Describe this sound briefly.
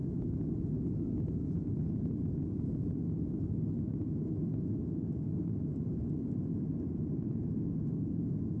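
Boeing 737 jet engines at takeoff thrust heard inside the cabin during the takeoff roll and climb-out: a loud, steady low rumble with no break.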